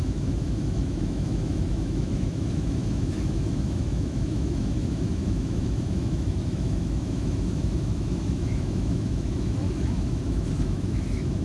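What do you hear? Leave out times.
Steady low rumble inside a jet airliner's cabin, the engines and the rolling on the runway as the plane moves along the ground.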